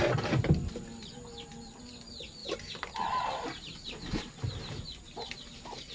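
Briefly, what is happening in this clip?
Chickens peeping.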